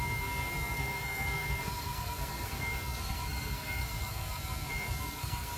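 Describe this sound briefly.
FlashForge Creator Pro 3D printer running a dry print with no filament loaded: a steady low hum and a steady tone, with a higher stepper-motor whine that comes and goes in stretches as the print head moves.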